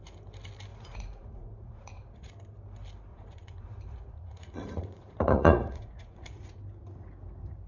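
Small clicks of a cat eating from a metal food bowl, and about five and a half seconds in a short, louder clatter of ceramic dishes being shifted on the wooden floor beside it.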